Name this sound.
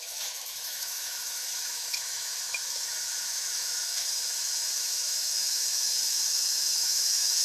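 spray can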